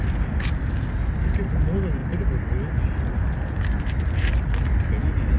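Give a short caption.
Steady low rumble of a distant jet airliner in flight.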